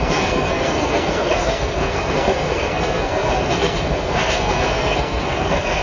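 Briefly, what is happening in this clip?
Ichibata Electric Railway electric train running at steady speed, heard from on board: a continuous rumble of wheels on rails with a few faint clicks.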